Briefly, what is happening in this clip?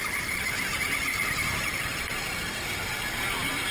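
Small electric radio-controlled scale 4x4 trucks driving through wet mud and slush: a steady high motor-and-gear whine with wet splashing from the tyres.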